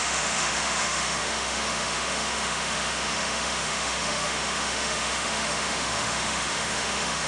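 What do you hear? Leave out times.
A small engine running steadily at an even level.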